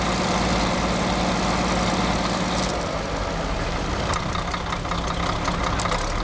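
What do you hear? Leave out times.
Caterpillar D6 crawler tractor's diesel engine running steadily at idle.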